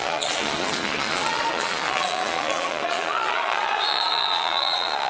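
Floorball game sounds in a large sports hall: a steady crowd din with voices, sharp clacks of sticks and the plastic ball on the court, and sustained pitched tones from the stands. A high steady tone comes in about three-quarters of the way through.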